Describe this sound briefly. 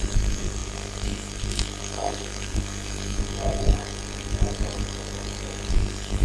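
A steady low electrical hum on the lecture recording, with a few faint short knocks.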